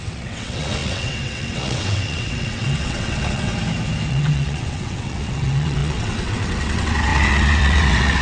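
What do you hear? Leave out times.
Gas V8 of a 2004 Ford E350 box truck idling steadily, heard close up at the open engine bay. After a cut it is fainter.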